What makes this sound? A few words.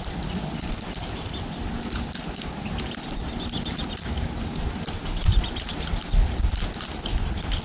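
sleet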